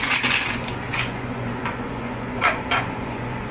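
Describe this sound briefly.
Crinkling and crackling of a small plastic seasoning sachet being torn and shaken out over a steel pan of noodles.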